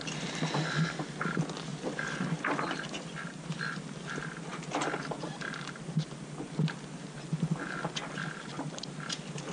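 Blue drifter sailcloth and its leech line being handled and pulled through by hand during a repair: scattered crinkles and light clicks, with short squeaks or creaks recurring irregularly.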